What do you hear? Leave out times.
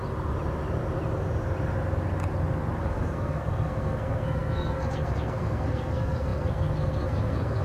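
Small birds chirping in short high notes over a steady low drone, like an engine running at a distance.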